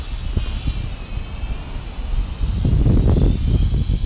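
Small quadcopter's electric motors and propellers whining faintly at a distance, the pitch wavering slightly as it is steered, under a heavy low rumble.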